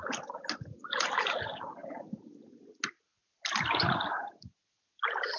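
Kayak and paddle in shallow water at the bank: irregular sloshing and splashing with a few sharp knocks, as the paddler pushes the boat off with the paddle.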